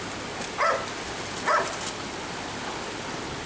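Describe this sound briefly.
Sea waves breaking and surging against a stone sea wall and steps, with wind blowing on the microphone.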